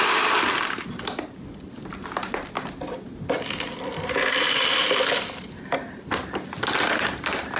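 Plastic bag of bird seed crinkling as a small scoop digs into it, with the dry rustle and rattle of seed, in three bouts of rustling and small clicks with quieter pauses between.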